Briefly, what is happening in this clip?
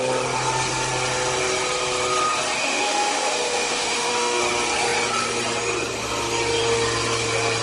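Horizontal band saw running steadily and sawing wood planks fed along its conveyor, a continuous machine whir with a low hum beneath it.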